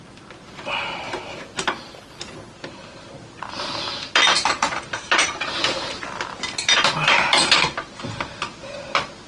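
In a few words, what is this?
metal tools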